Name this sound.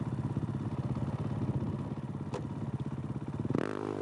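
motorcycle engine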